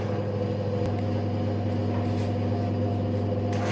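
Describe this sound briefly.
Handheld hair dryer running with a steady motor hum while a round brush works through the hair.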